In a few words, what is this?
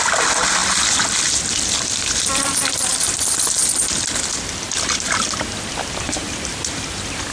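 water splashing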